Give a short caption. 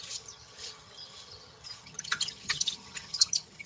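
Hands moving tomatoes about in a bowl of water.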